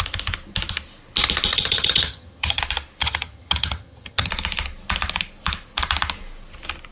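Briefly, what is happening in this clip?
Typing on a KBD67 Lite mechanical keyboard with filmed Gateron Red linear switches.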